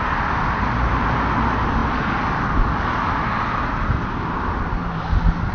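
Road traffic passing: a steady rush of tyre and engine noise that swells and fades, over a low rumble.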